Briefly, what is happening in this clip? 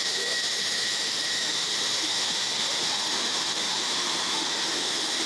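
Steady, high insect chorus droning without a break.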